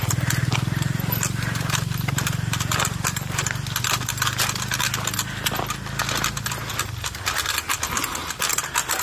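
Motorcycle engine running steadily, fading away about six and a half seconds in, with irregular sharp clicks and taps throughout.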